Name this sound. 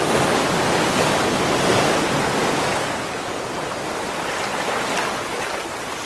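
sea waves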